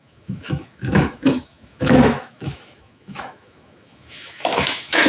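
Oracle cards being dealt onto a wooden tabletop: about six separate soft taps as each card is put down, then a busier patch of card sliding and tapping near the end as the row is straightened.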